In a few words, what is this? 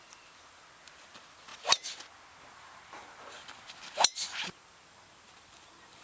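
golf club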